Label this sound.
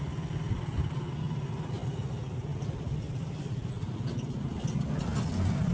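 motorcycle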